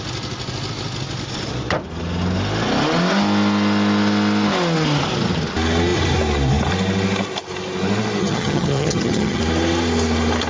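Suzuki Swift's small petrol engine idling steadily for about two seconds, then revving hard: the pitch climbs, holds high for a couple of seconds, drops, and goes on rising and falling as the car is driven through snow. A sharp click sounds at the change, about one and a half seconds in.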